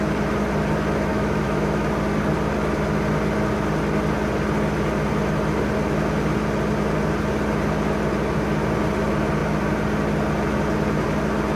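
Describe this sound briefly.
Grain auger running steadily while wheat drains out of a hopper-bottom trailer into it: a constant, unchanging mechanical hum from the auger's drive.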